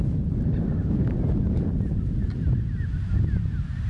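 Wind buffeting the microphone: a loud, steady low rumble, with a few faint high chirps in the middle.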